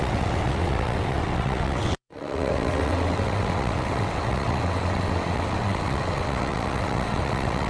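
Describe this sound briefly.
Diesel train engine running with a steady low drone as the train moves along the platform.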